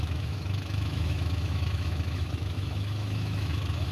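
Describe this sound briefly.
Motorized outrigger banca's engine running steadily under way, a loud constant low hum, with a hiss of wind and rushing water over it.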